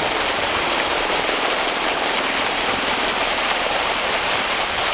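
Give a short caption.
Water gushing from an open fire hydrant and splashing onto the street pavement: a steady rushing hiss.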